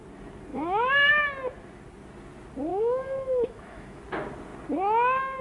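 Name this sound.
cat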